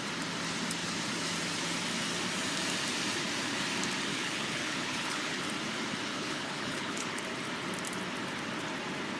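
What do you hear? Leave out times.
Steady rain falling on wet asphalt: a continuous hiss with scattered sharp ticks of drops.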